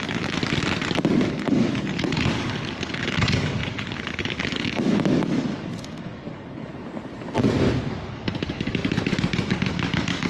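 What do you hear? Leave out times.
Fireworks display: aerial shells bursting with sharp bangs, with long stretches of hissing and dense crackling from fans of ground-fired fireworks.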